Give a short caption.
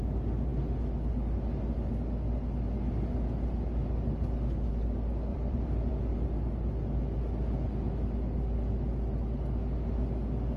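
Lorry's engine and tyre noise heard inside the cab while cruising on a motorway: a loud, steady low rumble with an even hum over it.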